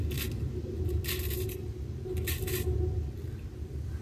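Straight razor scraping through lathered stubble on the chin and neck: a few short, faint scratchy strokes roughly a second apart.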